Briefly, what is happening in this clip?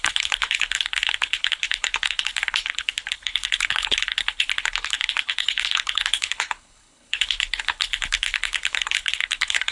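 Fast typing on a top-mount Orion v2.5 mechanical keyboard with lubed Opblack switches, an aluminum plate and GMK keycaps: a dense run of keystroke clacks broken by several brief pauses.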